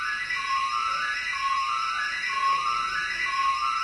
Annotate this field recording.
Some junkies had a drink into a building, where they were uninvited. They made the alarm ring. Nobody cares.